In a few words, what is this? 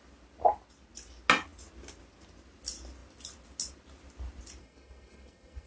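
eating by hand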